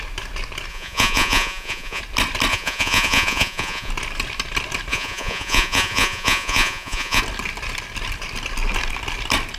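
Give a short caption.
Paintball markers firing in quick bursts of several sharp pops, with short pauses between bursts.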